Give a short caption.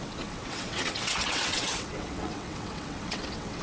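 Mouth sounds of someone eating a McDonald's chicken sandwich: quiet chewing.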